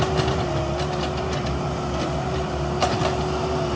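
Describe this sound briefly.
Bulldozer's diesel engine running steadily with a constant whine over a low rumble, with a few sharp knocks along the way.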